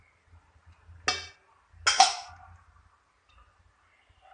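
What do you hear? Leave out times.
Metal spoon clattering against a stainless steel pot as cooked rice is layered in: four separate clinks and scrapes.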